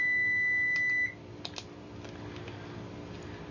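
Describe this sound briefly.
Cooking timer beeping for the roasting potatoes.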